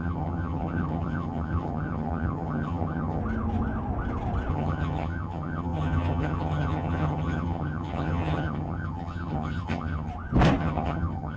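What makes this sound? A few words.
police siren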